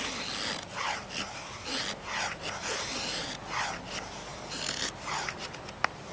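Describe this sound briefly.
LT Wright Coyote's flat-ground D2 steel blade shaving curls down a wooden stick to make a feather stick for fire-lighting.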